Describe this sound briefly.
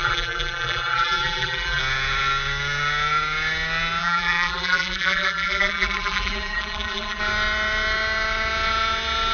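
Go-kart engine heard from the driver's seat, its pitch dropping several times under braking into corners and climbing again on the straights.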